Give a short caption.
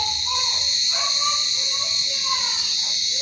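A chorus of crickets chirring steadily, one continuous high-pitched trill.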